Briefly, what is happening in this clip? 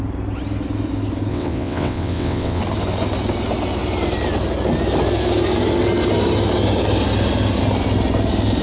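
Electric motor and gears of a radio-controlled 6x6 Mercedes scale truck whining as it drives over dirt and dry leaves, the whine rising and falling in pitch with the throttle, over the rustle and crunch of the tyres in the leaf litter.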